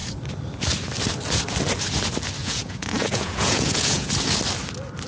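Uneven rustling and scuffing of hands working right by the microphone while steel-reinforced epoxy putty is pressed onto a rusted exhaust pipe, loudest about three and a half seconds in.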